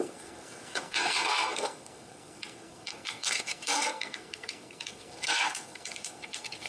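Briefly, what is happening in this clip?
Metal clinks and knocks as a motorcycle starter motor and its parts are handled against a metal parts tray.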